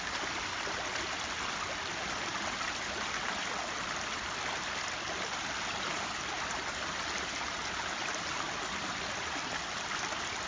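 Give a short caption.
Small stream flowing with a steady, even rush of water.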